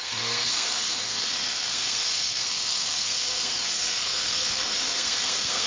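Arccaptain Cut50 plasma cutter cutting through steel square tubing: a steady, loud hiss of the air-and-arc jet, starting just under a second in and holding even.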